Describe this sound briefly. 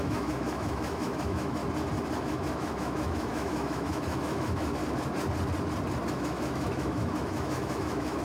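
A steady mechanical hum and rumble that runs on without change.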